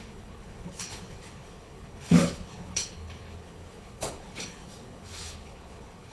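Hand tools clinking and knocking against a small lawn-tractor wheel's rusty steel rim: several separate metallic knocks, the loudest a little under two and a half seconds in.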